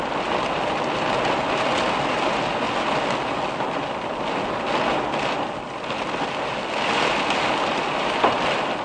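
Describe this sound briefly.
Hard rain falling on a car's windshield and roof, heard from inside the car, swelling and easing in waves.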